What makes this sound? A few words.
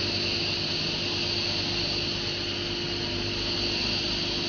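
power tool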